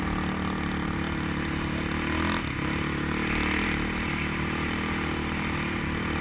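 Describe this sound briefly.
Off-road vehicle engine running steadily as the rider crosses open sand, picked up by a helmet-mounted camera, its pitch shifting slightly a few times.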